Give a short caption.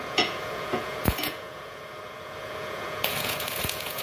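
Stick (arc) welding with a 4 mm electrode on a small 450-watt inverter welder, a rod thicker than the 3.2 mm that counts as this machine's maximum.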